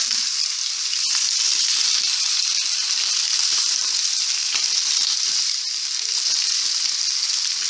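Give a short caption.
Raw skin-on chicken pieces sizzling as they are laid into hot olive oil in a frying pan alongside spring onion stalks and garlic: a steady high hiss with light crackling.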